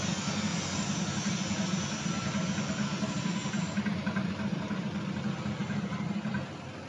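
Engine of construction machinery running steadily at idle, a continuous low rumble that becomes quieter about six and a half seconds in.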